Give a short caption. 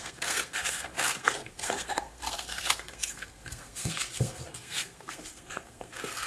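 Scissors snipping through sheets of paper planner stickers to trim them, a run of many quick cuts.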